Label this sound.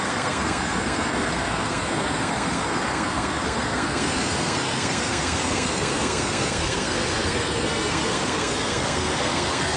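waterfall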